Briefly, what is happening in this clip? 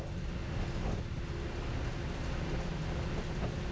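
Steady engine and road rumble inside a moving city bus.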